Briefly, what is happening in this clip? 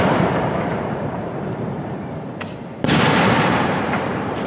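1.3G display fireworks shells bursting overhead.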